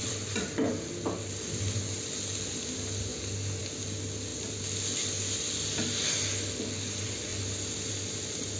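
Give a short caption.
Spatula scraping and scooping grated-carrot halwa in a metal pan.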